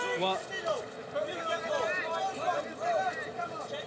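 Overlapping voices of an arena crowd, people calling out and talking over one another.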